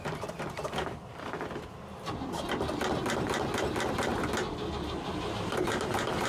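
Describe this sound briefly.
Starter cranking the cold straight-six engine of a 1960 Chevrolet C60 truck: a fast, regular chugging that stops and restarts with short pauses between tries. The engine does not catch.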